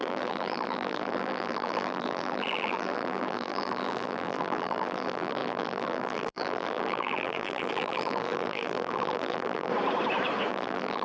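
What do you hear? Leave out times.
Birds chirping and calling repeatedly.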